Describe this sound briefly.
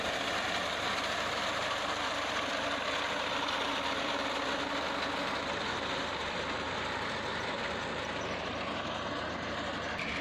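Al-Ghazi tractor's diesel engine running steadily while its front-mounted reaper cuts wheat.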